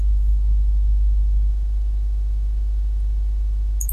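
Steady low electrical hum on the recording, getting slightly quieter a little under two seconds in. A short, high computer-mouse click comes just after the start and another at the very end.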